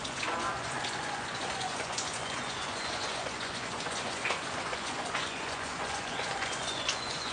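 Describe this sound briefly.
Steady rain falling on leaves: a dense, even patter of drops with many small individual drips.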